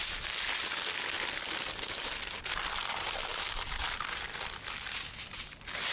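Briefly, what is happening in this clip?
Parchment paper and aluminium foil crinkling and rustling as they are folded and crimped by hand around a parcel of meat, in irregular stretches with a few short pauses.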